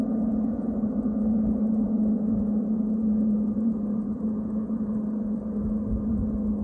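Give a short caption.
Jet engines of a distant widebody airliner running as it moves across the airfield: a steady low drone with a constant hum and an uneven low rumble.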